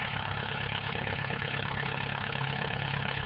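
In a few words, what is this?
diesel engine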